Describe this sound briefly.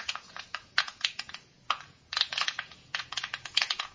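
Mustard seeds popping and spluttering in hot coconut oil, fenugreek frying with them.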